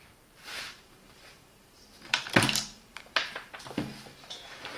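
Clamp-meter test leads and probes being handled. A soft rustle comes first, then a few sharp clicks and knocks, the loudest about two seconds in, as the probes come out of a power-strip socket and are moved about.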